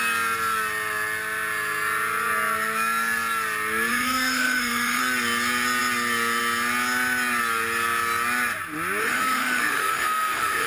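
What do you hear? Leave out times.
Snowmobile engine revving up and down in short throttle surges through deep powder.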